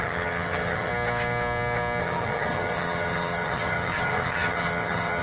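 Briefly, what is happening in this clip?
Corded electric hair clipper running steadily, buzzing as it cuts the hair short up the side and back of the head.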